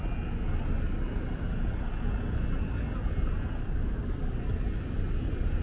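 City street traffic noise: a steady low rumble of cars.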